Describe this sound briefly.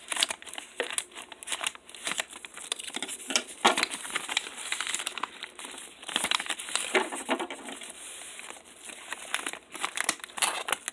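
Plastic poly mailer bag crinkling as it is handled, turned and pressed flat.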